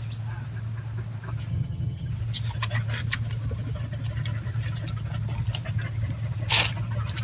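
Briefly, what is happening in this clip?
Thai Ridgeback dogs rummaging under a cinder-block stand while hunting lizards.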